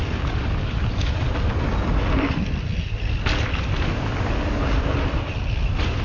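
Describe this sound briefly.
Wind buffeting a helmet-mounted camera's microphone as a mountain bike descends at speed on a dirt trail, over the steady rumble of the tyres, with scattered knocks and rattles from the bike over bumps.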